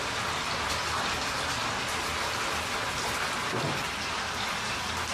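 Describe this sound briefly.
Steady crackling sizzle of karaage frying in hot oil in a deep fryer. A few light clicks of plastic containers being handled are mixed in.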